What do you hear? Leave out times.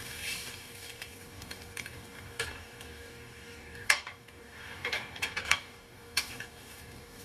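A spatula scraping and tapping in a nonstick frying pan as scrambled eggs are scooped out onto a plate, with scattered clinks and knocks. A steady hum runs underneath.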